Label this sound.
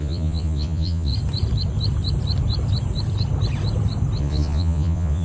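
bird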